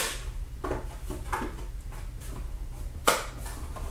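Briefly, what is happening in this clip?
Sharp clicks and snaps of a Dell M2800 laptop's bottom access cover as it is pressed down onto the base and its tabs seat.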